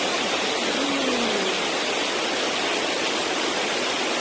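Mountain stream cascading down a granite gorge below a high waterfall: a steady, even rush of white water.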